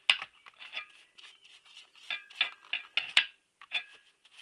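A stiff brush scrubbing a metal oil filter screen in a pan of petrol: quick irregular scrapes and scratches, with light metallic clicks as the screen knocks against the pan.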